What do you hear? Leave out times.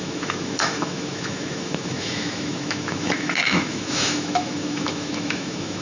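A baby chewing a rice cake, heard as a few sharp clicks and short crunchy rustles over a quiet room with a faint steady hum.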